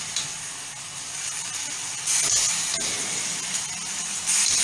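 Food sizzling in a frying pan as boiled spelt gnocchetti are added from the pot. A metal utensil clinks against the cookware three times, and the sizzle swells after each of the last two clinks.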